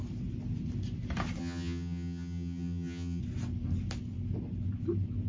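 Construction-paper feathers being handled and pressed onto a paper strip on a tabletop: soft paper rustles and a few light taps over a steady low hum.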